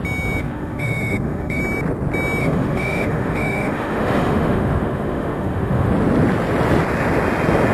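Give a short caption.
Wind rushing over the microphone in flight.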